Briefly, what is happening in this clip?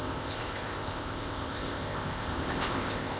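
Roadside traffic noise.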